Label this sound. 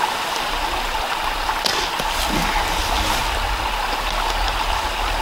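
slingshot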